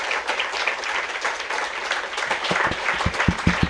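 Audience applauding, a steady patter of many hands clapping, with a few low thumps about three seconds in.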